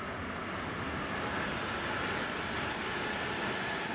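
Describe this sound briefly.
Electric locomotive hauling a freight train of covered sliding-wall wagons, approaching and passing at speed.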